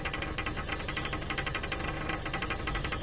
storkow: am kanal - the city, the country & me: vibrating electrical pillar box nearby the lock of storkow
vibrating electrical pillar box, two boys throwing stones on the ice of the frozen canal
the city, the country & me: february 26, 2011
26 February, ~17:00